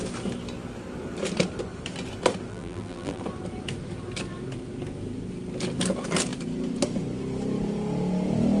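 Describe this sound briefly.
Irregular clicks, taps and plastic snaps from handling an LED TV's backlight assembly by hand and with a screwdriver, as the reflector and diffuser sheets are worked loose.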